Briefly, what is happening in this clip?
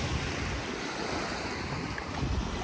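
Small waves washing onto a sandy beach, with wind buffeting the microphone in uneven low gusts.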